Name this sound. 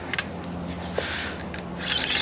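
fishing reel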